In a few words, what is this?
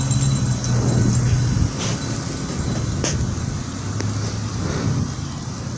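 vehicle engine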